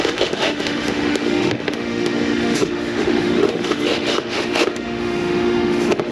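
Knife sawing through a gizzard shad on a plastic cutting board to cut it into bait chunks: repeated scraping strokes and sharp knocks as the blade cuts through the fish and hits the board, over a steady low hum.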